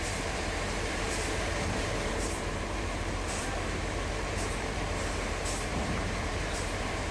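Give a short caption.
Large sawmill bandsaw running.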